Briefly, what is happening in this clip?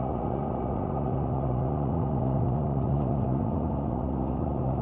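Car engine running steadily under way, heard from inside the cabin with road noise.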